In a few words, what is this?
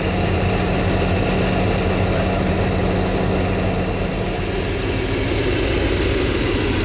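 diesel engine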